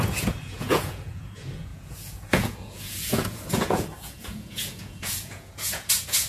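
Irregular light knocks and clicks of things being handled, about one a second, over a faint steady low hum.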